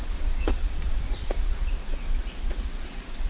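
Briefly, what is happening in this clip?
Outdoor ambience with birds calling, over a steady low rumble, broken by scattered sharp clicks and knocks.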